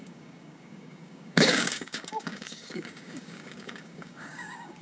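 A sudden loud crash about one and a half seconds in, followed by a trail of scattered clinks and rattles.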